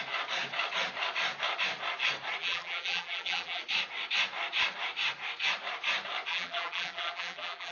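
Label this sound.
rasp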